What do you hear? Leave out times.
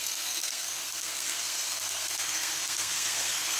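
N-gauge model electric trains running on the layout track: a steady rattling hiss of wheels on rail, with a faint motor whine that glides in pitch now and then.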